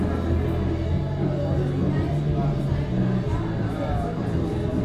Zürich West, Schweiz - Big Ben Pub Westside
Big Ben Pub Westside, Hardstr. 234, 8005 Zürich
Zürich, Switzerland, 30 December 2014